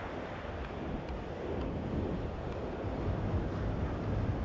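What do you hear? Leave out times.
Ocean surf breaking and washing up the beach in slow swells, with wind noise on the microphone.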